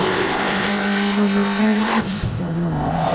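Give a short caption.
Nissan S13's 600 whp SR20 four-cylinder engine revving hard in quick rising sweeps.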